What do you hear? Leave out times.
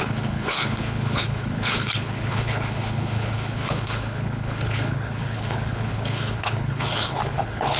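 Scattered scrapes, rubs and clicks of parts being handled by hand.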